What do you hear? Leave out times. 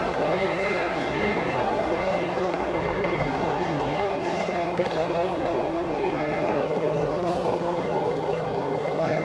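Reversing beeper from an RC model truck's sound module.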